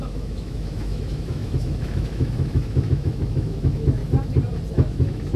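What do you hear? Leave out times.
Melbourne E2-class tram running along the street, heard from inside the passenger cabin: a steady low rumble from the wheels on the rails and the running gear.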